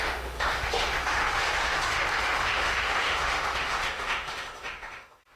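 Congregation clapping in a church hall: it swells over a couple of seconds and then dies away, over a steady low electrical hum. The sound cuts out completely for a moment near the end.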